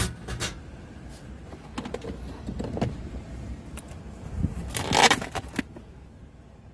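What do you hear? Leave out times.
Metal tongs, scissors and a ladle clinking and clattering as they are handled and set down on a metal tray.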